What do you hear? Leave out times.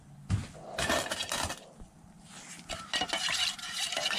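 A few knocks.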